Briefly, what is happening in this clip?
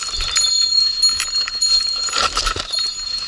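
Spinning reel's drag paying out line to a big carp on the run.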